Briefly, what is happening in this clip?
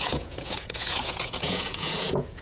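Sinew being pulled through punched holes in stiff rawhide while whip-stitching, with the hide crackling as it is handled: a few short rasps and sharp crackles.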